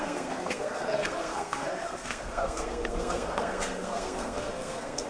Appleton, WI, USA - After Orchestra
The sounds of the Conservatory basement after Orchestra rehearsal. Listen for the sounds of cases shutting (especially near the recorder), and notice how it gradually gets louder over time as more people descend from the Chapel to the basement.
12 November 2015